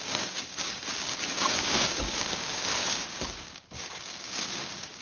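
Clear plastic packaging bag crinkling and rustling as it is handled, with a brief pause about three and a half seconds in.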